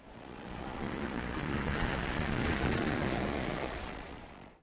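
Waves breaking as a rushing wash of surf that swells in, crashes sharply about one and a half seconds in, then eases and cuts off just before the end.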